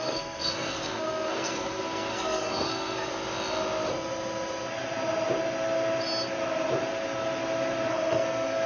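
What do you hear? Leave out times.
CNC lathe running while it drills and turns a metal bar.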